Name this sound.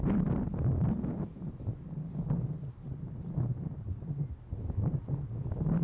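footsteps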